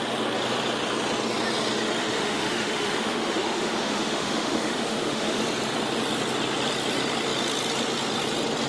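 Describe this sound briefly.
Supermarine Spitfire V12 piston engines running at low power as the fighters taxi, a steady propeller-engine drone.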